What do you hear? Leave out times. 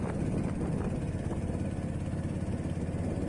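Motorboat engine running steadily as the boat travels across the water.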